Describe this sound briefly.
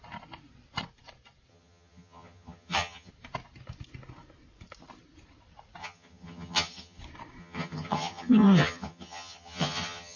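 Sporadic small clicks and knocks of hands working a cardboard box, piercing its side wall with a beaded craft awl.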